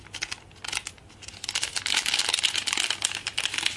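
Crinkling of a metallized foil zip-lock bag being handled and opened while an adhesive strip sheet is pulled out, a dense run of crackles that grows busier after about a second and a half.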